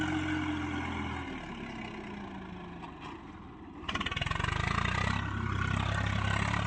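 Swaraj 855 tractor's three-cylinder diesel engine pulling through soft paddy-field mud. It runs steadily, then its revs fall and it grows quieter about one and a half seconds in. From about four seconds in it is louder and steady again.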